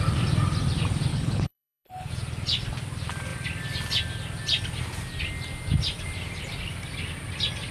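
Birds chirping, many short repeated calls over a low background rumble. The sound cuts out briefly about one and a half seconds in and again near the end.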